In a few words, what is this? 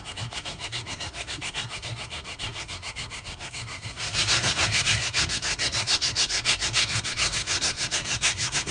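sandpaper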